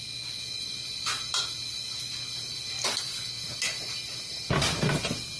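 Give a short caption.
Scattered sharp pops and crackles of hot oil around a dollop of oliebollen batter deep-frying.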